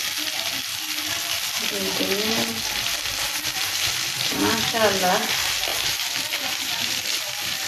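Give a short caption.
Breaded sea bream fillets sizzling steadily as they shallow-fry in a little oil in a nonstick pan, browned and ready.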